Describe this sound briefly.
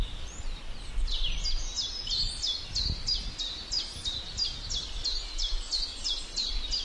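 Tropical forest sounds: birds chirping in short, repeated high calls.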